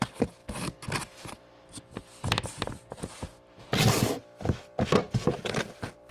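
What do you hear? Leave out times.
Hands pressing and patting pizza dough out across a baking pan on the counter: a run of irregular thumps and knocks with brief scuffs, over a faint steady hum.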